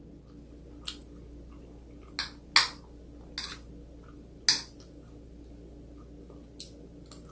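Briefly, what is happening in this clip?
Metal spoon clinking and scraping against ceramic plates and a bowl while eating, scattered single clinks at uneven gaps.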